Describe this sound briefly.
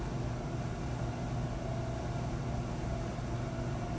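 Steady background hum and hiss of running equipment.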